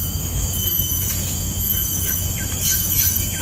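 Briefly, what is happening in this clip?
Tropical forest insect chorus: a steady, high-pitched buzz at several pitches, over a low background rumble.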